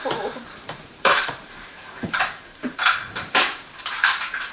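Sharp clicks and rustles of handling at irregular intervals, the loudest about a second in, again at about three and a half seconds, and near the end.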